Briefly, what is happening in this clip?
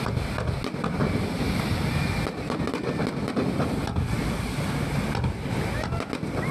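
Aerial fireworks shells bursting in a display: a rapid, irregular series of sharp bangs and crackles. Under them runs a steady wash of sea waves on the shore.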